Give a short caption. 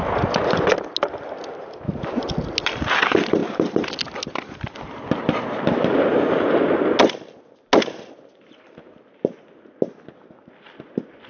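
A scoped rifle fired from a bipod: seven sharp shots, mostly in quick pairs, with smaller clicks between them.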